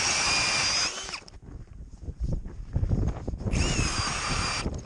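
Ryobi cordless drill driving an ice auger into the ice, its motor whining steadily in two bursts: one ending about one and a half seconds in, another starting near the four-second mark and lasting about a second. Low rough grinding noise fills the gap between them.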